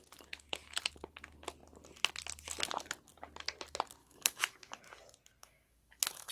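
Packaging being crumpled by hand: irregular crinkling crackles with a short pause near the end.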